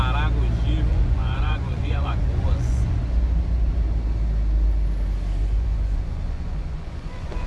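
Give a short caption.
Engine of a heavy vehicle running as it drives, heard from inside the cab as a steady low rumble.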